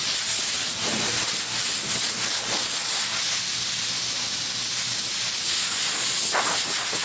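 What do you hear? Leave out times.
Compressed-air blow gun hissing loudly and steadily as it blows sanding dust off block-sanded body filler on a car's quarter panel.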